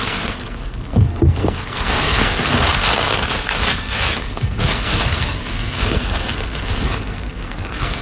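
Plastic bubble wrap rustling and crinkling as it is handled and opened, with a couple of sharp knocks about a second in.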